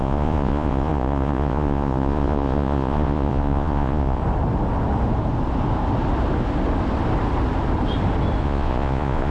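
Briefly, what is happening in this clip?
Steady road noise of a car driving.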